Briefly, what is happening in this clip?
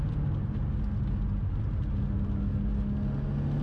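Infiniti G35's 3.5-litre V6, heard from inside the cabin on a hard lap. The revs climb and fall away again several times as the car accelerates and slows.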